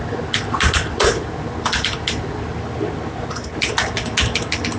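Computer keyboard being typed on: single sharp keystrokes in short irregular bursts, with pauses between the bursts.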